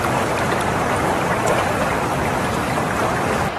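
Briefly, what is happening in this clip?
Running water of a rocky stream.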